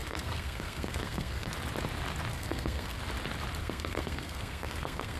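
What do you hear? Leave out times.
Steady spring rain falling on the street and surroundings, an even hiss dotted with frequent, irregular sharp taps of drops landing close by.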